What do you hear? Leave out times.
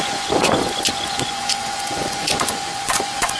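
Hand-lever sheet-metal punch snapping through 1.2 mm mild steel, a quick, irregular run of sharp metallic clicks, sped up. A steady high hum runs underneath.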